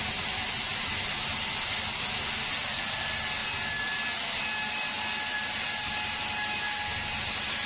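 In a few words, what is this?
band sawmill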